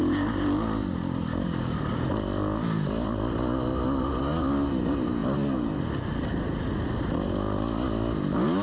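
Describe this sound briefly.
Enduro dirt bike engine revving up and down over and over as the throttle is opened and closed, with brief dips between bursts.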